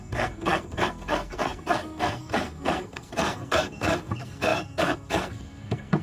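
Fresh coconut flesh being grated with a hand-held serrated metal coconut scraper: a rhythmic rasping at about three strokes a second, then a couple of sharp taps near the end.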